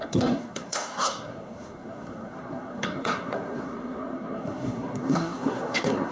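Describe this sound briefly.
Steel tire levers clinking and scraping against a motorcycle's cast wheel rim as the rear tire's bead is pried off over the rim. There are about eight sharp metallic clinks at irregular intervals.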